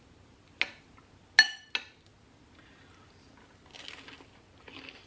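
Metal spoon clinking against a ceramic soup bowl: three sharp clinks in the first two seconds, the middle one loudest and ringing. About four seconds in comes a softer crunch as a toasted grilled ham and cheese sandwich is bitten.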